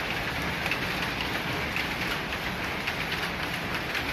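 Power loom weaving cloth, running with a steady, dense mechanical clatter of rapid rattling and clicking.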